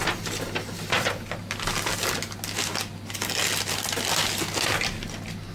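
Plastic accessory bags and a paper instruction manual crinkling as they are handled, in irregular crackles with a couple of sharper snaps.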